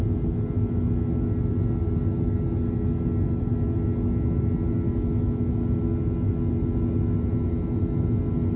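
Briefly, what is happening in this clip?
Boeing 737-800's CFM56-7B turbofan engines running at climb power, heard inside the cabin over the wing: a steady rumble with a constant low hum and a fainter high whine.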